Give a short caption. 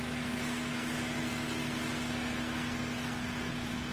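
Terex T560 truck crane's diesel engine running steadily, powering the hydraulics as the boom is lowered, with a strong steady hum.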